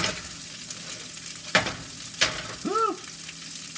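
Omelette eggs sizzling in a frying pan, a steady hiss broken by a few sharp clicks and knocks of the pan and spatula, with a short rising-and-falling tone about three seconds in.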